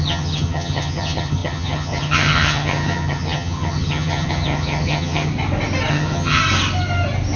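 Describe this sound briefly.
Chickens calling in a coop: a steady run of short, high, falling peeps, typical of chicks.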